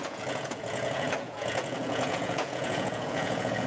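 GAZ-69 off-road trial car's engine running at low speed as it crawls over a boulder, with a couple of sharp knocks about one and a half and two and a half seconds in.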